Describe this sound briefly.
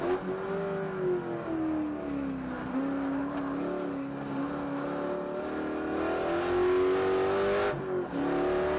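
Spec Corvette's V8 engine heard from inside the car at racing speed.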